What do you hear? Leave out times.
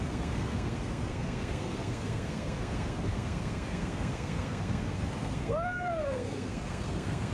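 Whitewater of a steep creek rapid and waterfall drop rushing loudly and steadily around a kayak.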